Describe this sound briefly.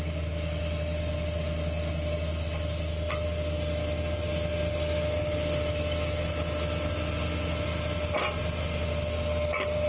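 Tractor engine running steadily under load as it pulls a tile plow through the soil, a constant low drone with a steady hum, broken by a few short sharp knocks.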